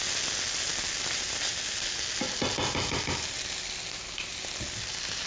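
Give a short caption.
Corn, beans, squash and hominy sizzling in a hot skillet, a steady hiss, while a spatula stirs them.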